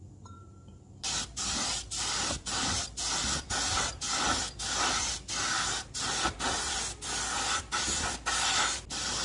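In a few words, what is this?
spray gun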